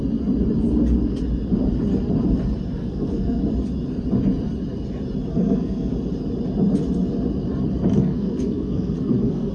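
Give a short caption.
KTX-Eum train's cabin noise while running: a steady low rumble with a few faint clicks here and there.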